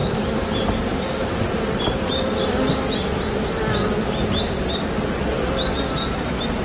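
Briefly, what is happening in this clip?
Honeybees humming steadily from the hive as a low, continuous buzz, with faint short high-pitched chirps scattered through it.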